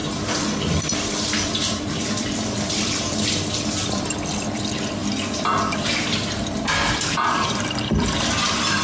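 Water poured from a plastic bottle into a saucepan: a steady trickling stream, with a few sharper, louder knocks and splashes near the end.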